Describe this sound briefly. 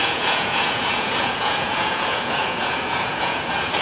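Garden-scale model train running on its track.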